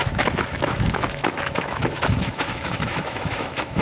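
Several people running and scuffling on dirt ground: a quick, irregular run of sharp footfalls and scrapes.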